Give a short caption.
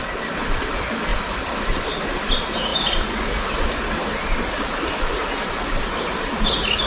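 Wild forest stream running steadily.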